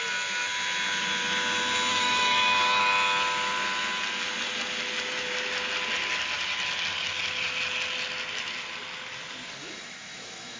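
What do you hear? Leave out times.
HO scale model train, a T class diesel locomotive hauling passenger cars, running past on the layout track: a steady hum with the rolling rattle of its wheels.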